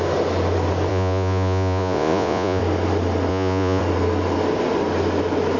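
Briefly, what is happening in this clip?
Mobile launch platform carrying an Atlas V rocket rolling slowly on its rail bogies.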